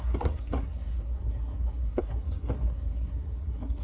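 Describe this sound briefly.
Black PVC electrical tape being pulled off its roll and wrapped around spliced scooter wires, in short rasps among small clicks and rustles of the wires being handled. A steady low hum runs underneath.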